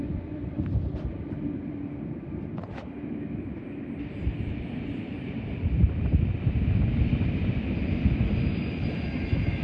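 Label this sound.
diesel locomotive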